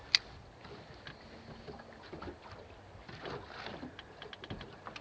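Spinning reel and rod being handled over a snagged line: one sharp click about half a second in and a run of small ticks a few seconds later, over faint wind and water noise.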